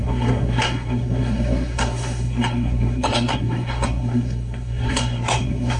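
A few scattered light clicks and taps of hands handling plastic headphone packaging, over a steady low electrical hum.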